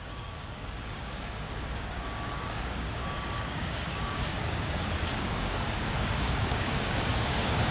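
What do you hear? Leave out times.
Steady road traffic noise, fading in from silence and growing gradually louder.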